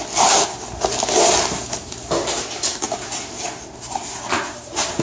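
Cardboard shipping box being opened by hand: the flaps rustle and scrape in a few short bursts, the loudest two about half a second and one and a half seconds in, with small taps and clicks of the cardboard between them.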